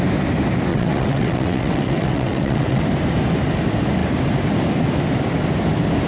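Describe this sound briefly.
Fast mountain stream rushing over rocks: a loud, steady wash of whitewater.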